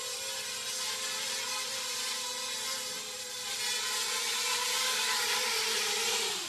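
Miniquad's brushless motors and propellers whining steadily in hover, growing louder as it comes closer. Near the end the whine falls sharply in pitch as the motors spool down, with a brief knock as it sets down.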